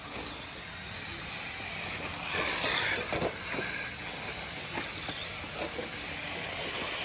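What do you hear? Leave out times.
Electric RC rally cars racing on a dirt track.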